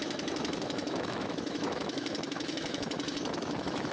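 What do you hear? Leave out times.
Down-the-hole air hammer on a tracked pile-driving rig hammering rapidly and continuously as it drills into the ground, driven by compressed air.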